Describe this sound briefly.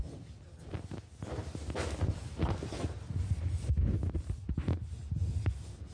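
Uneven low rumbling and thumping with rubbing sounds, the handling noise of a handheld phone's microphone being jostled, with scattered light clicks.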